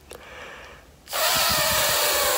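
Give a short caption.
A long voiceless 'th' (the dental fricative /θ/): a steady hiss of air pushed out over the tongue held between the teeth.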